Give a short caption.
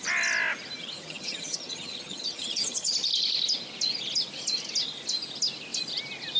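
Wild songbirds singing and calling: high chirps, trills and rapid twittering from several birds.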